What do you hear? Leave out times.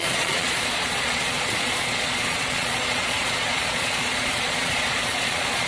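A steady hiss, with a few scattered knocks.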